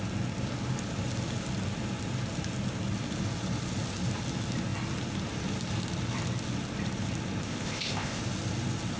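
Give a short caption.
Thin slices of beef sizzling steadily on the wire-mesh grate of a Korean tabletop barbecue grill.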